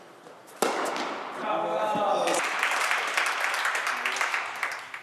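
Spectators at an indoor tennis match applauding and cheering. The applause breaks out suddenly about half a second in, after a few faint racket strikes, with a voice calling out shortly after. It dies away near the end.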